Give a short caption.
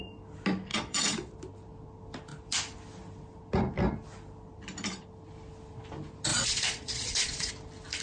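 Kitchenware clattering and clinking.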